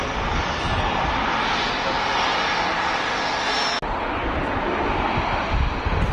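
Jet engines of departing airliners: first the steady roar and high whine of a twin-engine widebody climbing out, then, after an abrupt cut about three and a half seconds in, a Southwest Boeing 737 MAX's CFM LEAP-1B engines at takeoff power during its takeoff roll, with a heavier, gusting low rumble.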